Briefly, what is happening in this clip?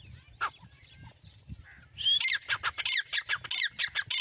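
Female grey francolin calling.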